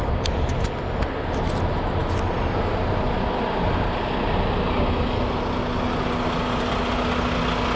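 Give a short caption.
A vehicle engine idling, a low rumble with a steady hum.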